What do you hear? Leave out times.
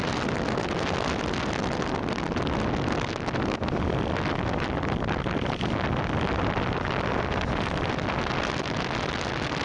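Honda CBR1000F inline-four engine running at a steady cruise, heard under a heavy rush of wind on the microphone.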